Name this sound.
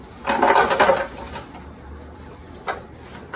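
roasting pan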